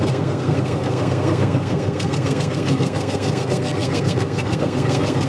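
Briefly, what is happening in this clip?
Electric meat grinder running steadily while its auger crunches pieces of a hard cookie into crumbs, a motor hum under a dense crackling.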